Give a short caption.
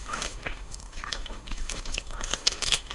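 Close-miked chewing and crunching of cooked shellfish, with many irregular sharp cracks of shell being bitten and pulled apart by hand.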